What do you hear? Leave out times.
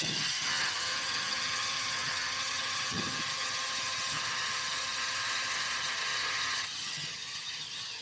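Corded electric drill boring into a stone-patterned facing tile.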